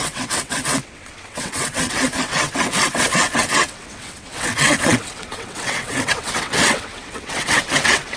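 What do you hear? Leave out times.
Hand pruning saw cutting through a living hazel stem near its base: rapid back-and-forth rasping strokes in bursts.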